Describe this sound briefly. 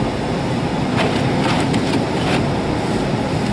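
Car cabin noise while driving on a slushy, snow-covered road.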